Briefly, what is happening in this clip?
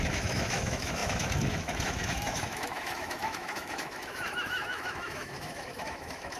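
Horse-drawn potato digger clattering as a team of draft horses pulls it through the row.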